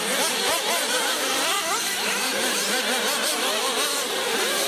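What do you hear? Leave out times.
Several radio-controlled off-road racing buggies on a dirt track, their small motors revving up and down in many overlapping high-pitched whines as the cars accelerate and brake through the corners.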